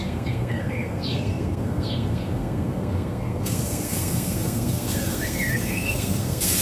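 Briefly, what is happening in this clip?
Liver kabab skewers sizzling on a hot iron tawa.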